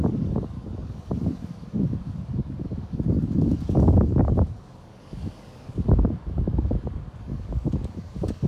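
Wind buffeting the microphone in irregular low rumbling gusts, with a few quieter gaps.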